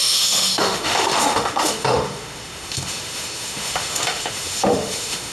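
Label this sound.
angle grinder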